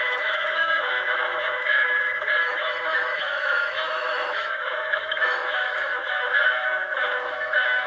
Shitty Listener recording session around Szczecin
Szczecin, Poland